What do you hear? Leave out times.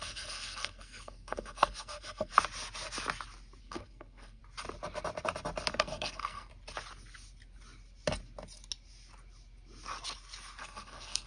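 Paper and card being handled at a craft table: sheets rustling and sliding against one another, with small taps and clicks.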